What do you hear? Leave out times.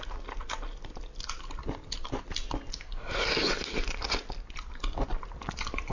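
Close-miked eating of large braised shrimp in sauce: shells cracking and crunching, biting and wet chewing. Many sharp clicks run throughout.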